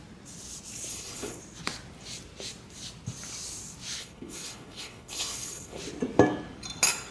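Spatula stirring crumbly pie-crust dough in a stainless steel bowl: a run of soft, irregular scraping strokes, with a few sharper knocks of the spatula on the bowl, the loudest near the end.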